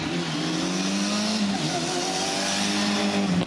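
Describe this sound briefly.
Mitsubishi Lancer Evolution's turbocharged four-cylinder engine driven hard, its pitch climbing and dropping again and again through gear changes and lifts for the bends.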